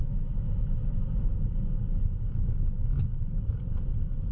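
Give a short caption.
2019 Jeep Wrangler JL driving, a steady low rumble of engine and tyres with no change in pace.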